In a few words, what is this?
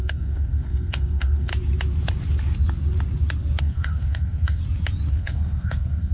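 clicking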